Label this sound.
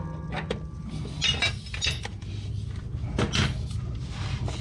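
impact wrench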